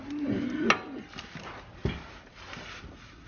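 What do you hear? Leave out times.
Hand-tool work on the underside of a car: a ratchet wrench clicking and metal tools knocking as the drive unit's bolts and fittings are worked loose, in irregular clicks and clanks.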